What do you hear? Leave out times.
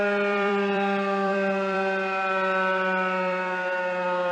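Federal Signal 2001-130 rotating outdoor warning siren winding down: its single tone slowly falls in pitch and grows a little quieter as the rotor slows.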